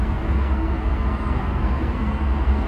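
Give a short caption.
GE AC44C6M diesel locomotive at the head of a coal train.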